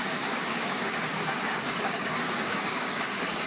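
Floodwater rushing in a torrent down a street: a loud, steady rushing noise.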